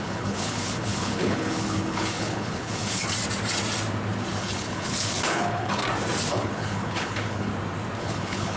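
Metal pizza peel scraping and knocking against the stone floor of a wood-fired oven as a pizza is moved, a few separate scrapes and knocks with the loudest about five and a half seconds in, over a steady low hum.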